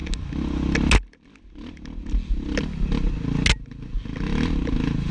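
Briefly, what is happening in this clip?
Enduro dirtbike engine heard onboard, running hard under throttle with knocks and rattles from the bike.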